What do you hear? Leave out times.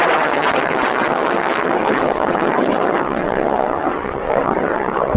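Aerotech K250 White Lightning long-burn rocket motor burning as the high-power rocket climbs.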